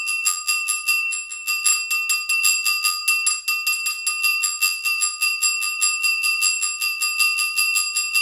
Sound effects > Other
Glass applause 14
applause, cling, clinging, FR-AV2, glass, individual, indoor, NT5, person, Rode, single, solo-crowd, stemware, Tascam, wine-glass, XY